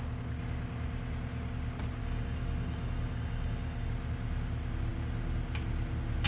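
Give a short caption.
Heavy-equipment diesel engine running steadily, close and loud.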